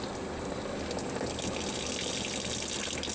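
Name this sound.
water pump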